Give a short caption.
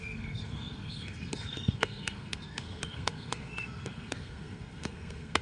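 Kitchen knife hacking into a peeled green mango.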